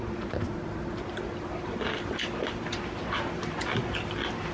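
Wooden spoon and chopsticks knocking against a dish of fried rice during a meal: a sharp click at the start, another about half a second later, then scattered light taps and clicks.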